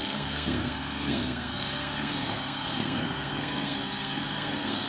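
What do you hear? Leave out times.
Backpack brush cutter's engine running at working speed while its nylon string head cuts grass close to stones, the engine note rising and falling slightly.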